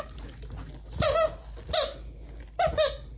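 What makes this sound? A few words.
squeaky toy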